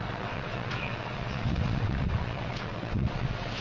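Steady outdoor hiss with a few short, low rumbles of wind on the microphone, about halfway through and again near the end.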